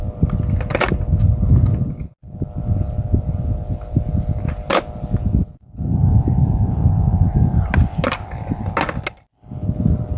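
Skateboard tail popping and the deck slapping down on asphalt: a few sharp cracks several seconds apart, over a steady low rumble. The sound cuts out briefly three times.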